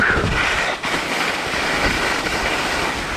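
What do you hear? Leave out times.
Skis hissing and scraping over packed snow on a downhill run, with wind rumbling on the GoPro's microphone in several gusts.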